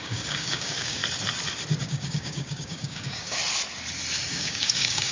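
Tissue paper rubbing over a graphics card's GPU die in faint, uneven wiping strokes, cleaning off old thermal paste, with a slightly louder stroke about three and a half seconds in.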